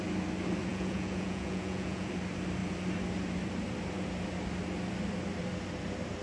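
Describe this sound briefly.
Steady background hum with an even hiss, like a fan or air conditioner running; no distinct cat sounds stand out.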